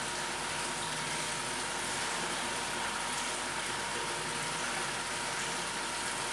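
Steady rushing hiss, like running water, with a faint steady whine, typical of an aquarium's water pumps and filtration running.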